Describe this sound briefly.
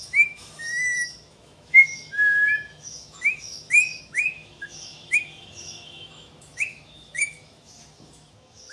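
Alexandrine parakeet whistling: a string of short, sharp whistled notes.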